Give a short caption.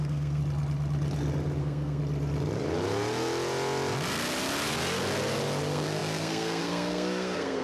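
Dodge Challenger widebody's V8 running steadily at the drag-strip start line.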